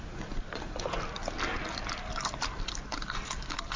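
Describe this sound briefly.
A person biting into and chewing a large moulded red jelly, with dense, irregular small crackles and clicks.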